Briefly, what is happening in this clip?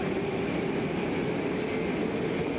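Moscow metro 81-775/776/777 'Moskva 2020' train pulling out of a station: the traction drive's whine rises in pitch as it accelerates. This train's acceleration sound is made to resemble the older 'nomernoy' metro trains.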